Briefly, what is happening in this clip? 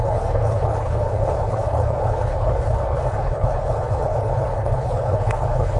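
Steady in-flight drone of an RC plane's E-flite Power 10 brushless electric motor and 11x7 propeller.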